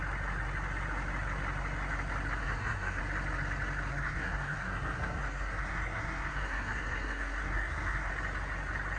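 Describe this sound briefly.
1999 Chevrolet step-van school bus engine idling steadily with the hood open.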